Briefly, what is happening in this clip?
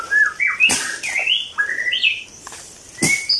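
Forest birds chirping: continuous runs of short, high chirping notes.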